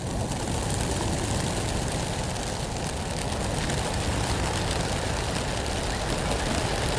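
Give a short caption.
A large flock of racing pigeons taking off together on release from a transport truck's crates.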